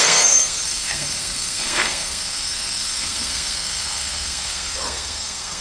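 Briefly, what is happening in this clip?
Metal clanks and knocks from handling the parts of a bench drill press.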